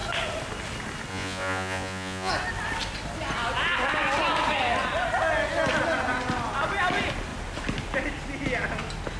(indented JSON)
{
  "title": "Shueilin Township, Yunlin - Elementary School",
  "date": "2012-01-23 16:48:00",
  "latitude": "23.54",
  "longitude": "120.22",
  "altitude": "5",
  "timezone": "Asia/Taipei"
}